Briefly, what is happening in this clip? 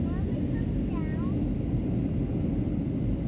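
Passenger airliner cabin noise in flight: the engines and rushing air make a steady low rumble. Faint voices come through now and then.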